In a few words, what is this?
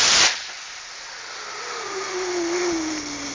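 rocket motor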